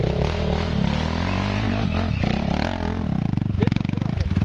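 Off-road dirt bike engine working up a rough forest trail, its pitch rising and falling repeatedly with the throttle.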